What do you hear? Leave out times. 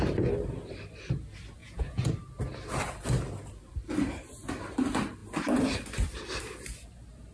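Fleece bedding in a guinea pig cage rustling and being shifted about, with irregular soft thumps and knocks.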